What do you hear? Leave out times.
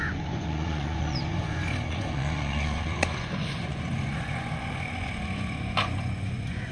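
Outdoor ambience.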